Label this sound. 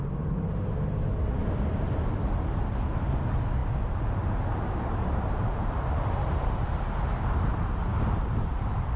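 road traffic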